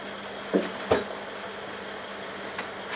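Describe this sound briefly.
Bosch Logixx front-loading washing machine tumbling its drum during a rinse, water splashing and sloshing in irregular bursts over a steady low running sound, with a couple of sharp knocks.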